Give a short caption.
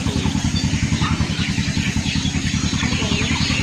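A small engine idling steadily with a fast, even low throb, while small birds chirp in short high notes over it.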